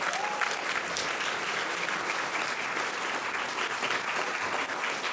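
Audience applauding: many people clapping at a steady, even level.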